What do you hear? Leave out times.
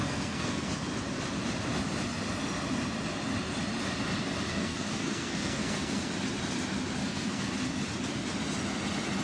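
Freight train cars rolling steadily past: loud, continuous noise of steel wheels on the rails.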